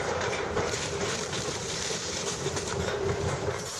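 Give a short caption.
Excavator demolishing a building: its engine and hydraulics run under load with a tone that comes and goes, over continuous crunching, scraping and clanking of breaking concrete, steel and debris.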